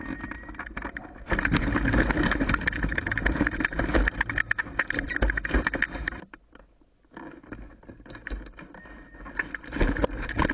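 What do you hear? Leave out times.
Wind buffeting the microphone of a camera mounted on a hang glider's wing, with rumble and scattered knocks, as the glider is towed along a grass strip and climbs into the air.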